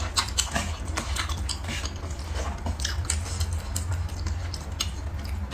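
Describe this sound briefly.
Close-miked eating sounds: chewing and wet mouth noises, with scattered sharp clicks of utensils against a dish, over a low steady hum.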